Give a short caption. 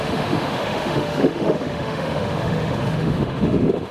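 MAN TGS 24.440 truck tractor's 12.4-litre diesel engine running as the truck is driven at low speed.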